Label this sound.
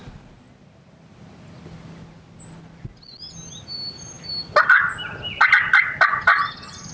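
wild turkey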